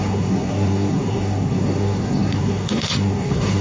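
Steady low hum in the room, with a few brief crisp rustles and clicks about three seconds in as cotton cloth is handled on the sewing table.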